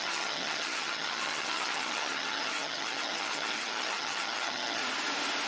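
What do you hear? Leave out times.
Three-piece food can body making line running: a steady, loud, even machinery noise from the conveyors and can-forming machines, with a few faint steady whines over it.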